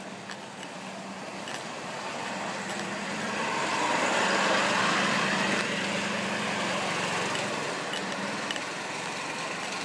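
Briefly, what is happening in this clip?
A motor vehicle passes close by on a rain-wet road.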